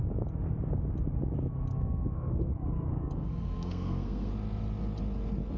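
Car driving on the road: a steady low rumble of road and engine noise, with faint tones that bend slowly in pitch from about halfway through.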